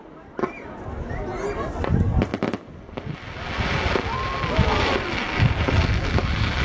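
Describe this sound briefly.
Fireworks display.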